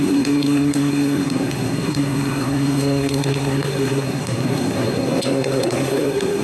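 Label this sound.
knitting needles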